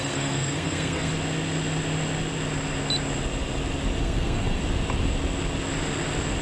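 Multirotor quadcopter's electric motors and propellers humming steadily in flight, heard through its onboard camera's microphone, with a low rumble that grows stronger about halfway through.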